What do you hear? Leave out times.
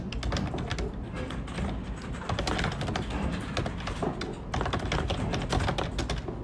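Typing on a computer keyboard: a fast run of key clicks with a few short pauses.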